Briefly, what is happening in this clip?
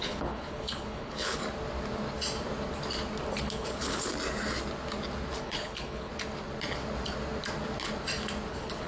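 Close-up eating sounds: chewing and slurping noodles, with scattered sharp clicks of metal chopsticks against the dishes. A steady low hum runs underneath.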